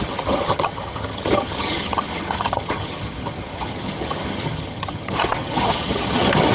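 Close-up scratching, rustling and scattered light taps and clicks as a cat paws and tugs at a camera's wrist strap, jostling the camera, with the taps busier near the end. A faint steady high tone runs underneath.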